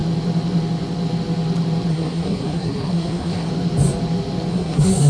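Steady low mechanical hum with a light hiss, and one faint click about three and a half seconds in.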